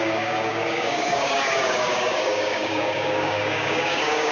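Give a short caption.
Racing motorcycle engines running on the circuit, several at once, their engine notes rising and falling as the bikes pass and change speed.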